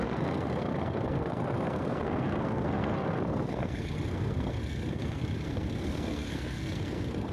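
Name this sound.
wind noise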